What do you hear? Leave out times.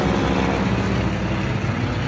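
Formation of four vintage single-engine propeller aircraft flying low overhead, their piston engines droning.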